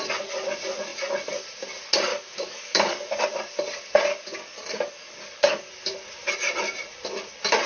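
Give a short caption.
Chopped onion and garlic sizzling in hot oil in a pot. A metal slotted turner scrapes and clicks against the pot over and over as they are stirred.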